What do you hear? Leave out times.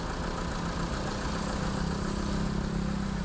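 Light-duty dump truck's engine running steadily at idle.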